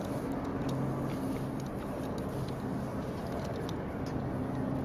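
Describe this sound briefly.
Footsteps crossing a suspension bridge of redwood planks hung on cable and manila rope, heard as scattered light clicks and knocks. A steady low hum runs under them throughout.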